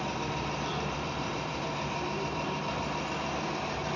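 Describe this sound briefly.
Steady diesel-truck engine drone from a radio-controlled Tamiya MAN truck's sound unit as the loaded model drives, over a continuous hubbub of voices.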